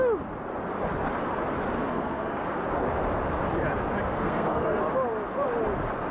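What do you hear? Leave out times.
Rushing whitewater rapids as an inflatable raft runs through standing waves, a loud, steady roar of churning water and spray.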